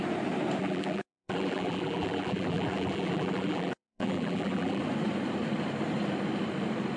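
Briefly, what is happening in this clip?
Steady background noise with a low hum, broken by four abrupt cuts where short clips are joined.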